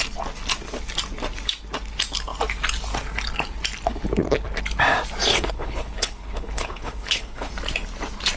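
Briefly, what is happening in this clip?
A person biting and chewing soft, chewy braised food into a close lapel microphone.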